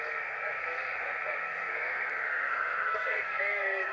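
Shortwave SSB receiver hiss from a Yaesu FT-817 on the 17-metre band, a steady narrow band of noise, with a weak, slightly warbly station's voice starting to come through near the end.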